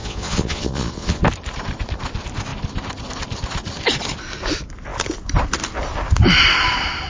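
Footsteps crunching and scraping over dry grass and loose dirt, irregular steps throughout. A louder rushing, rustling burst comes about six and a half seconds in and fades over a second.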